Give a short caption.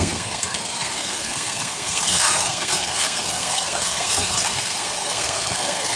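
Pork steaks sizzling in hot oil in a nonstick frying pan. After a few sharp clicks.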